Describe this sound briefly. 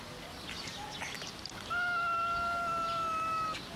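A hungry stray cat meowing: three drawn-out meows.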